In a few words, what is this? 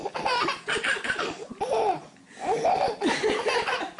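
baby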